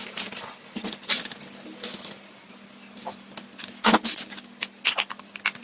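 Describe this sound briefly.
Hands handling a toy train made of aluminium drink cans, cardboard matchboxes and plastic toy wheels: scattered light clicks, taps and scrapes.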